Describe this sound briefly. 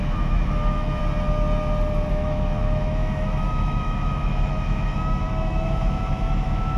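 JCB 437 HT wheel loader's engine and drivetrain running steadily under load while pushing grass silage, heard from inside the cab, with a whine that slowly rises in pitch.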